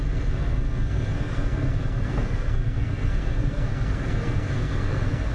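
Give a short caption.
Steady rush of air inside a glider's cockpit while it is on aerotow, with a low, even drone that fits the tow plane's engine ahead.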